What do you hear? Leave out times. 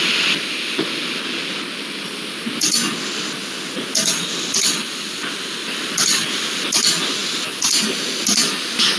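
Computer mouse clicking over a video call: about nine short, sharp clicks at irregular intervals, several in quick doubles, over a faint hiss.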